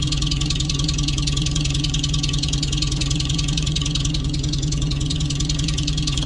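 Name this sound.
car engine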